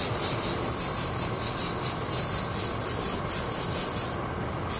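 Airbrush hissing as it sprays thin black acrylic, a steady high hiss that cuts off about four seconds in and comes back briefly near the end.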